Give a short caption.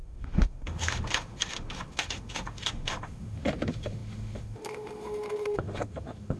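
Metal hand tools clicking and clinking against the battery hardware inside a car's wheel well, in a run of sharp, irregular clicks.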